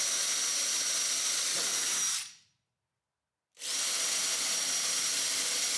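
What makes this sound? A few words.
power drill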